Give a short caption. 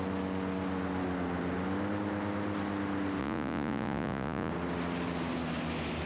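Small aircraft's piston engine and propeller running steadily, its pitch sagging and rising as the throttle is worked.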